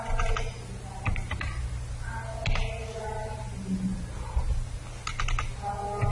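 Computer keyboard typing: short clusters of key clicks with pauses between them.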